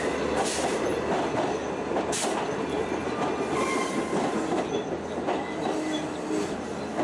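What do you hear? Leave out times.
LIRR EMD DE30AC diesel locomotive's Nathan K5LL five-chime air horn blowing a long, long, short, long sequence on approach.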